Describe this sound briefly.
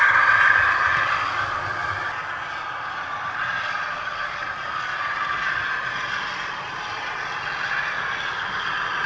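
Model trains running on the layout track, a continuous rattling rush of wheels and motors.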